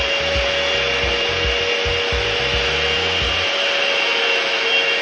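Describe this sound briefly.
A small handheld electric power tool runs at a steady, slightly wavering speed, with a continuous grinding rub as a cutter bit for grooving ACP sheet is sharpened.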